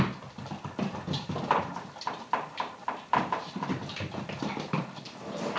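Whippet puppies scampering and play-fighting on a hard floor: an irregular patter of paws and clicking claws with scuffles and small bumps, growing into a louder flurry near the end.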